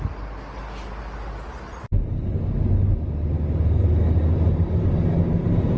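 Steady low drone of road and engine noise inside a moving car, cutting in abruptly about one and a half seconds in. Before it, a quieter steady outdoor hiss.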